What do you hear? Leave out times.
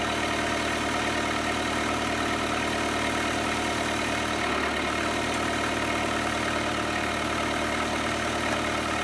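Kubota B7800 compact tractor's diesel engine idling steadily.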